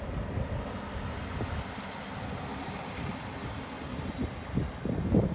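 ÖBB class 5047 diesel railcar running past on the track, its diesel engine and wheels on the rails making a steady rumble. About four and a half seconds in, a short run of low clattering knocks rises over it.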